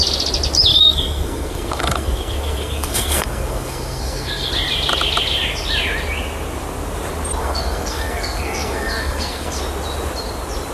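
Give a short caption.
Spring forest birdsong: several birds calling and singing.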